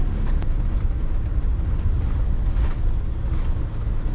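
Steady low rumble of a motorhome's engine and road noise heard from inside the cab while driving along.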